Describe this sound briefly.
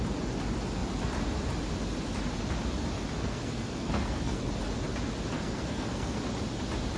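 Muddy flash-flood water rushing past in a torrent: a loud, steady rush of water.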